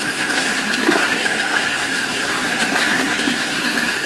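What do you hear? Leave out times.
Water trickling steadily into a garden pond from an inflow pipe.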